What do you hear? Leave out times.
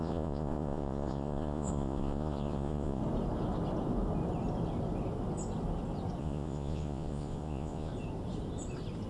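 Boeing 747 jet engine noise fading steadily as the four-engined airliner climbs away after takeoff.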